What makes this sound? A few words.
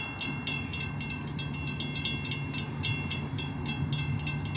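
diesel locomotive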